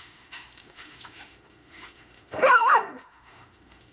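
A dog gives one short, wavering bark-like call about two and a half seconds in, with faint small clicks and taps around it.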